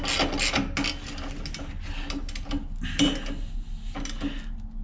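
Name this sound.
ratchet wrench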